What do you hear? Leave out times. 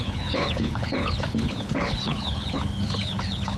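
A backyard flock of chickens clucking, with frequent high peeps from chicks and short sharp sounds scattered through.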